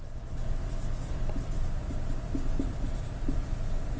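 Marker writing on a whiteboard in a run of short strokes, over a steady low hum.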